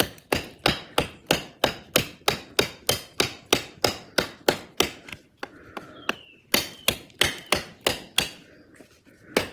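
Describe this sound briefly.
A Spyderco high-impact ceramic Mule Team blade chopping into wood.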